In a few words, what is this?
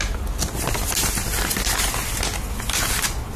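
paper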